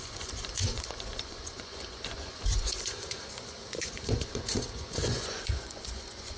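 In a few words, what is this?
rustling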